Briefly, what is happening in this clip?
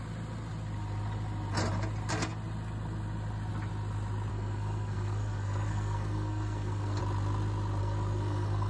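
JCB 3DX backhoe loader's diesel engine running steadily, with a few short knocks along the way.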